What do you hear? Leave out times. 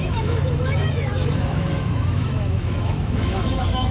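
Steady low engine rumble from a line of old military jeeps idling, with scattered voices of people talking nearby.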